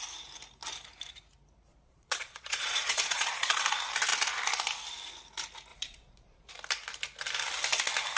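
Small plastic toy cars rolling down a zigzag plastic ramp track, a rapid clicking rattle of wheels on plastic. It comes in runs of a few seconds each, with short pauses about one and a half seconds in and again about six seconds in.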